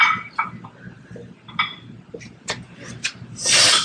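Scattered light clicks and small knocks of things being handled, with a short hiss-like rush near the end.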